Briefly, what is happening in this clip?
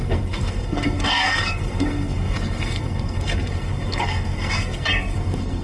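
Spaghetti tipped from a stainless steel colander into a cast-iron pot and tossed with vegetables using a utensil: scattered knocks and scrapes of utensil and colander against the pot.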